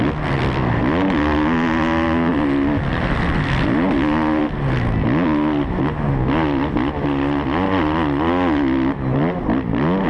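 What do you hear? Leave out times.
A 450cc four-stroke motocross bike's engine, heard from the rider's helmet, revving up hard and dropping back again and again as the throttle is opened and closed through the corners and jumps of a dirt track.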